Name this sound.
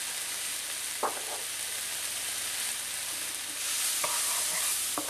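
frying food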